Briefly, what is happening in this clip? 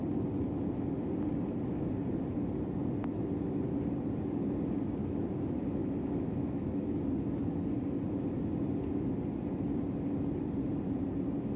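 Steady cabin noise inside an Airbus A320neo during descent, heard from a window seat over the wing: rushing airflow and the drone of its Pratt & Whitney PW1100G geared-turbofan engines, with a steady low hum.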